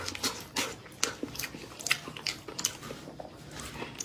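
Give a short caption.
Close-miked eating: biting into and chewing chili-coated braised meat, with many quick irregular clicks and smacks from the mouth.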